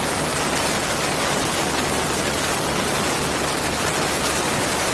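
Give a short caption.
Steady rush of wind on an ultralight cockpit camera's microphone, mixed with the Hirth F-33 single-cylinder two-stroke engine and propeller running, as the MiniMax comes in to land.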